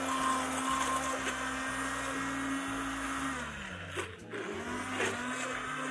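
Hand-held immersion blender running steadily as it purées a pepper sauce in a tall plastic beaker. About four seconds in its motor note falls away and almost stops, then spins back up to full speed a second later.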